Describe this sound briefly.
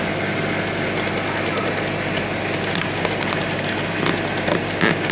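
Steady mechanical hum and water rush from a Red Sea Max 130D reef aquarium's built-in pumps.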